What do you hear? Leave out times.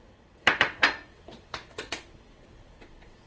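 Clicks and clatter of a snap-lock food container being opened: its side clasps unsnapped and the lid lifted off, with a small ceramic bowl set down on the stone counter.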